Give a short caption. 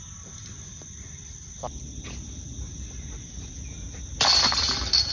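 A putter disc.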